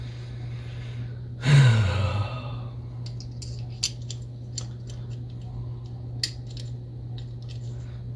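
Small metal parts of a True Temper 327 spincast reel clicking and ticking as the shaft and gear are handled and fitted back into the reel body. A short sigh comes about one and a half seconds in, and the clicks are scattered and irregular after it.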